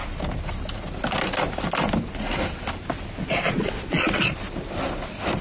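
Irregular clicks, knocks and rustles of a bicycle and its packing being handled inside a cardboard shipping box. There is a cluster about a second in and another about four seconds in.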